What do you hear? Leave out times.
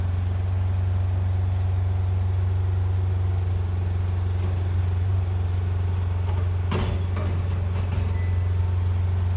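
Side lifter's engine running at a steady low drone, powering the hydraulic cranes that are raising a refrigerated shipping container.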